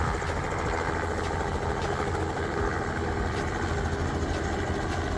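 Small helicopter flying low overhead: a fast, steady chop of the rotor blades over a low engine rumble, starting abruptly just after the start.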